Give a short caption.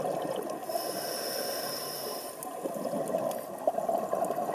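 Scuba regulator breathing heard underwater.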